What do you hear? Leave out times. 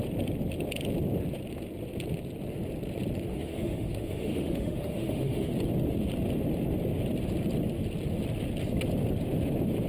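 Mountain bike rolling over a wooden plank boardwalk, heard from on the bike.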